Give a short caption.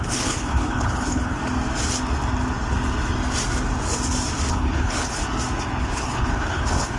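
A farm machine's engine runs at a steady drone during the corn harvest, with a faint constant hum. Frequent short crackling and rustling sounds, like dry corn stalks and leaves brushing, come and go over it.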